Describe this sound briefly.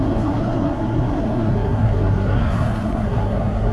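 Mercedes-Benz Citaro city bus engine idling steadily.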